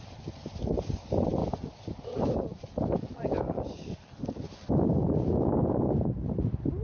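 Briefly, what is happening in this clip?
Wind buffeting the phone's microphone in irregular gusts.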